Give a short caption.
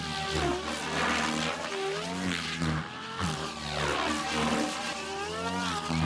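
SAB Goblin Kraken electric RC helicopter flying 3D aerobatics.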